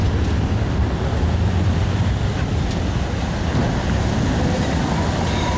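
Steady city street traffic noise: cars and taxis passing, a continuous low rumble with hiss.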